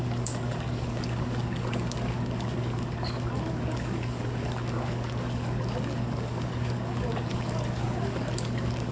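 Pedicure foot spa running: water pouring and churning in the tub over a steady low motor hum.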